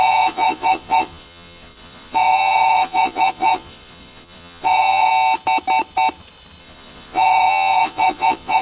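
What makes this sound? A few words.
computer beep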